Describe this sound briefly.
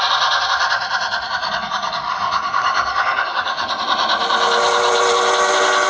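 HO scale model steam locomotive's sound running along the track.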